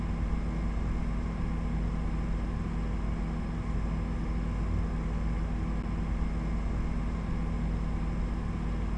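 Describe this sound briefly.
A steady, low machine-like drone holding several steady tones, its loudness flickering rapidly.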